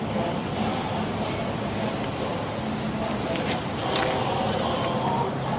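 Night insects chirring: one steady, high-pitched trill that runs on without a break, faint.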